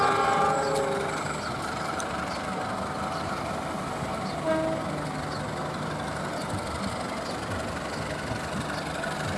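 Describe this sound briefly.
Diesel locomotive hauling a passenger train as it approaches.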